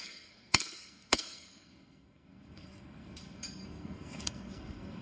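Hammer driving a steel drift onto a ball bearing to seat it in a BEML BD155 bulldozer transmission housing: three sharp metallic blows about half a second apart, each ringing briefly. The blows then stop and only faint clinks follow.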